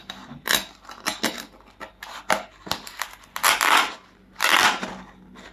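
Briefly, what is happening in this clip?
Glued upper of a Onemix running shoe being torn away from its foam midsole by hand: irregular ripping and tearing, some rips louder and longer than others, with a couple of dull knocks from handling the shoe.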